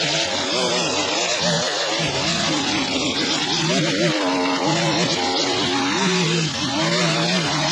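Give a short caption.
Small two-stroke engine of a petrol garden tool, such as a line trimmer or hedge trimmer, running under load, its pitch wavering up and down with the throttle.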